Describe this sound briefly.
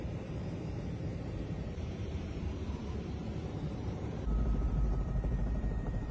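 Helicopter engine and rotor noise heard inside the cabin, a steady heavy drone.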